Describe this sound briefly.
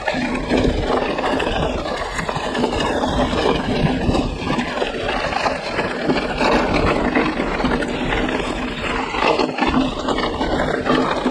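Mountain bike being ridden over a dirt trail: a steady rush of tyre and wind noise, broken by frequent rattles and knocks as the bike goes over bumps.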